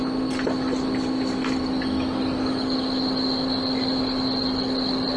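Steady hum of running repair-bench equipment, with a low tone and a high whine held throughout. Two light clicks come in the first two seconds as the board and soldering iron are handled.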